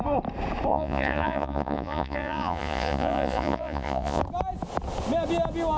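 Waterfall water splashing and gurgling around a wet camera held at the surface of the plunge pool, with a constant rush and rumble underneath and many short bubbling tones.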